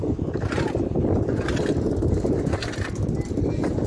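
Wind buffeting the microphone outdoors, a steady rumbling gust, with faint voices of people in the background.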